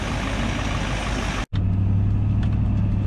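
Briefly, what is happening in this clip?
Diesel engine of a tracked butt-n-top log delimber running as the machine swings its boom, warming up its hydraulics.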